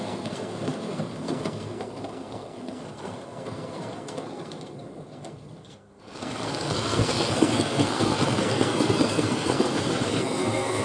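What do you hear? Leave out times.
Hornby Dublo model locomotives running on loose-laid three-rail track: a steady whirring rattle with fast clicking of the wheels over the rail joints.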